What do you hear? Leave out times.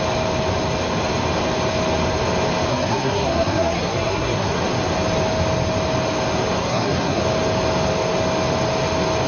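Cockpit noise of an Aero L-29 Delfín jet trainer in flight: the single turbojet engine and the rushing airflow make a loud, steady roar with a constant whine.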